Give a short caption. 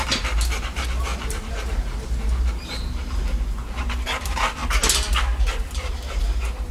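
Rottweiler panting with its mouth open, quick noisy breaths coming in bouts, over a steady low rumble.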